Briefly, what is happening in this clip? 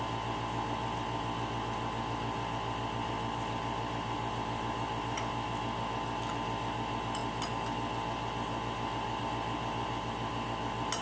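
A metal spoon clinking and scraping now and then against a ceramic bowl while eating, over a steady mechanical hum.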